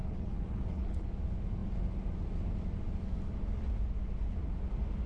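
Steady low engine rumble with an even wash of noise over it, unbroken and without change.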